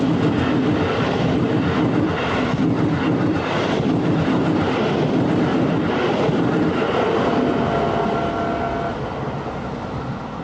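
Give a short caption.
Keisei electric commuter train passing over a level crossing.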